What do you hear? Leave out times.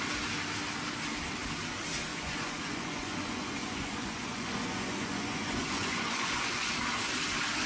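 ESF007B foam shredder and its blower fan running while foam is fed by hand into the hopper: a steady motor hum under a rushing shredding noise.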